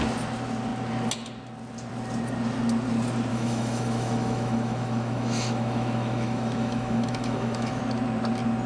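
Steady low electrical hum with a faint higher tone over it. It dips briefly about a second in, and there are a few faint clicks.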